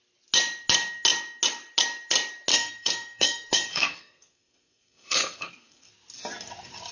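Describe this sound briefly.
Hammer blows on a hand-forged skillet's handle tab on the anvil as it is bent back.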